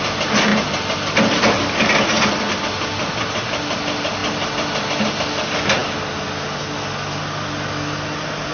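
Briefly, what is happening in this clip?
Tracked hydraulic excavator's diesel engine running steadily.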